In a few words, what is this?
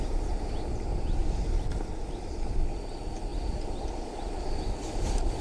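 frying oil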